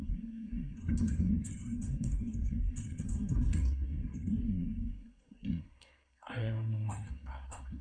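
Typing on a computer keyboard: a run of quick key clicks, with a short pause a little past the middle before the typing resumes.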